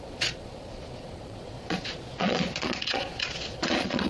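Clicks, clacks and rattles of hard objects being handled: a single click near the start, then a quick, irregular run of sharp clacks from about two seconds in until just before the end.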